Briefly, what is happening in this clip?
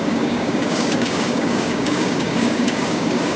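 Steady flight-deck noise of a Boeing 737-800 on approach: a constant rush of airflow over the engine hum, heard inside the cockpit.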